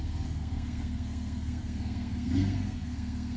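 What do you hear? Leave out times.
The tow vehicle's engine running at low revs while backing a camper trailer, getting louder in several short swells as it is given more throttle.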